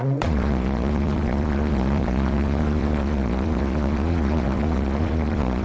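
Homemade LPG-fuelled valveless pulse jet engine running steadily: a loud, even drone that holds one pitch. About half a second in, the tone shifts abruptly to a lower, steadier note.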